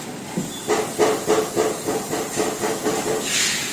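Compressed-air paint spray gun hissing in a run of short pulses, about three a second, then giving a longer, stronger burst of spray near the end.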